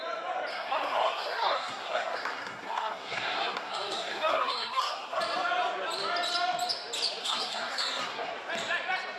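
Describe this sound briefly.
A basketball bouncing on a hardwood gym floor during play, mixed with indistinct voices of players and spectators echoing through a large gym.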